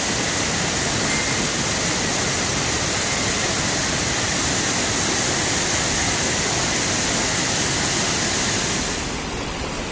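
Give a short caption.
Rushing muddy floodwater pouring across a road, a steady loud rush of water.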